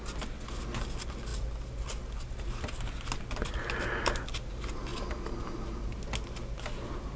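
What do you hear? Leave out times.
Cardstock being handled by hand as a glued paper panel is pressed and smoothed down: faint paper rustling and sliding with scattered light taps.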